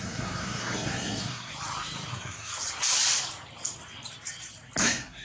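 Long-tailed macaques scuffling on grass and dry leaves: two sharp, noisy swishes about two seconds apart, the first about two and a half seconds in and the louder, with a few faint clicks between them, over a low background hiss.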